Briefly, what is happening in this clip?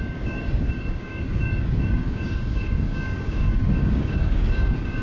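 BNSF double-stack intermodal freight train's well cars rolling past: a continuous heavy rumble and clatter of steel wheels on rail that swells and eases. A few steady high ringing tones run over it.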